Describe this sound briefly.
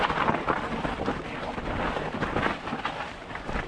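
Wind buffeting the microphone.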